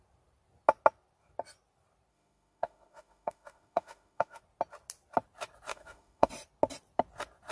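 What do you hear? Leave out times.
Kitchen knife chopping fresh rosemary on a wooden cutting board.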